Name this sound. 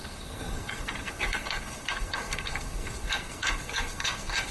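router collet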